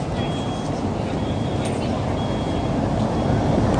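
Street traffic noise: a low, steady rumble that grows louder toward the end as a vehicle approaches.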